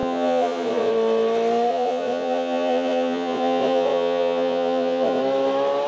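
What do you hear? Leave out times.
Modified John Deere garden tractor's engine at full throttle, pulling a stoneboat sled.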